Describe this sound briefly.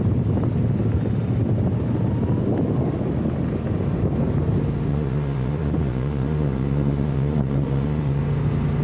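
Side-by-side UTV's engine running steadily while driving, with wind buffeting the microphone.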